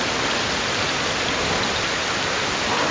Ljungskile, Sweden - Ivarsbo Sjö - binaural
the quietest place; recorded with OKM II with Zoom H4n
November 2017